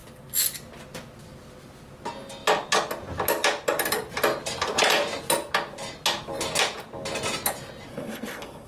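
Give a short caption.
Irregular metallic clinks, taps and rattles of hand tools and loose hardware against a small band saw's metal frame and wheel parts as it is being taken apart.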